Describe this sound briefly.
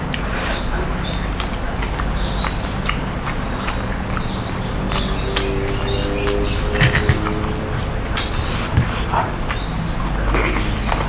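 Close-up eating sounds of chicken eaten by hand.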